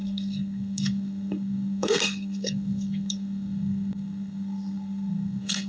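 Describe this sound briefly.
Handling noises of a clear tumbler: faint small clicks and rustles.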